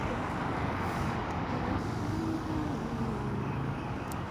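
A car driving past on a city street: tyre and engine noise swells, then fades away near the end.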